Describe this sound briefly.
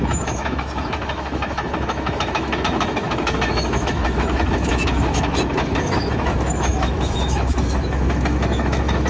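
Komatsu D65E crawler bulldozer's diesel engine running under load as it pushes beach sand with its blade, with clicking and clanking from the steel tracks.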